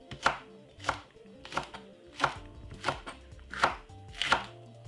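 Kitchen knife chopping spring onion on a wooden chopping board: about eight evenly spaced chops, roughly three every two seconds, each a sharp knock of the blade through the stalks onto the board.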